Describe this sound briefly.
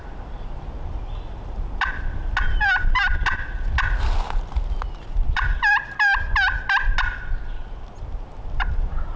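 Wild turkey tom gobbling again and again, several rattling gobbles in a row, with wind rumbling on the microphone.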